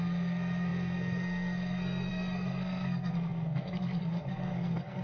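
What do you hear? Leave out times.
Racing car's engine heard from inside the cockpit, pulling hard at high revs.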